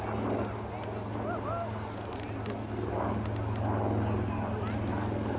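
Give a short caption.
North American B-25 Mitchell's twin Wright R-2600 radial engines droning steadily as it passes on a bombing run with its bomb bay open.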